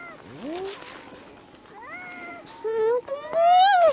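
A white-coated seal pup crying: a series of pitched, cat-like calls, the last one rising in pitch and the loudest, near the end.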